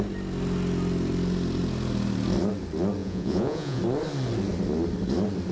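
Kawasaki Z H2's supercharged inline-four idling through an Akrapovič slip-on exhaust canister, blipped several times in the middle so that the revs rise and fall, then settling back to idle. The exhaust has a crisp note.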